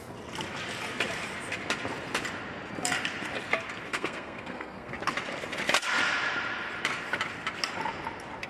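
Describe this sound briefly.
Long metal strips being handled on a hard stone floor: irregular sharp clicks and knocks over a steady rustling.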